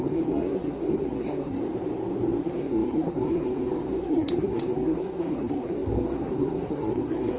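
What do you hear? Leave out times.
Asxma glass dip pen's glass nib scratching faintly across sketchbook paper as it writes and draws an ink line, with a few light clicks over a low steady hum.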